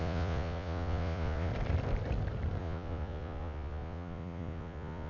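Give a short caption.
Street traffic noise.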